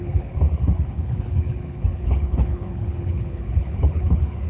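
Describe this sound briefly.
Articulated low-floor EVAG city tram approaching and passing close by.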